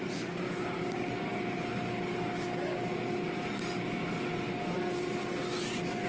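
Automatic car wash heard from inside the car: cloth brush curtains and water sweeping over the hood and windshield, a steady rushing wash under a constant machine hum, with scattered sharp taps.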